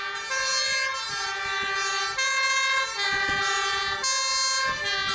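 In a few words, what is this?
siren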